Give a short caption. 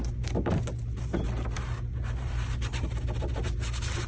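Vinyl decal and its backing liner crackling as the liner is peeled away.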